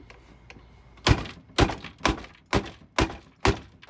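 Seven hard knocks in quick succession, evenly spaced at about two a second, starting about a second in: something being struck repeatedly.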